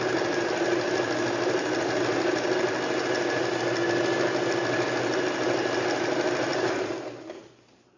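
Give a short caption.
Singer household electric sewing machine running steadily while zigzag stitching along a fabric edge.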